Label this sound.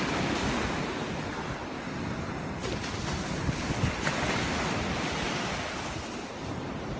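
ocean waves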